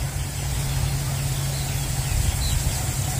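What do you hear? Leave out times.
Open-field ambience.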